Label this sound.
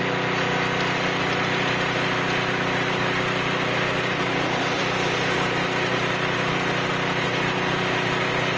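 engine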